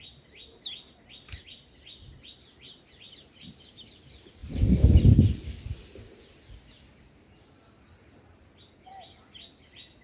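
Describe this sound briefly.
White-eye nestlings begging for food at the nest.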